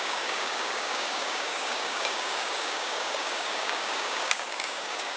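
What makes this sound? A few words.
stream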